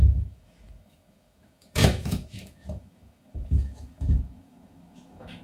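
A knife cutting a ripe banana on a plastic cutting board: a few separate knocks and thuds as the blade and fruit hit the board, with quiet handling noise between them.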